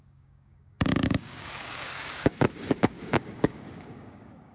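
A 100-shot "Raining Like Cats and Dogs" firework cake: after a lull, a loud blast of shots about a second in, then a hissing crackle of bursting stars with about six sharp bangs that dies away.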